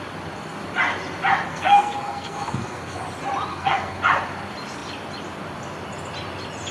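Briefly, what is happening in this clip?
A dog barking repeatedly, in bouts of several quick barks with short pauses between bouts, over a faint steady background.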